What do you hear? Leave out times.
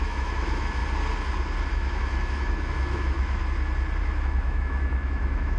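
Airbus AS350 B3e helicopter in flight, its single turboshaft engine and rotor running steadily. A constant high whine sits over a heavy, deep rumble.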